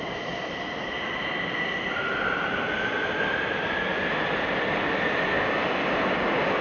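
Bucharest metro train running through the tunnel, heard from inside the passenger car: a steady rumble of wheels on the track. About one and a half seconds in, a high whine sets in and slowly rises in pitch.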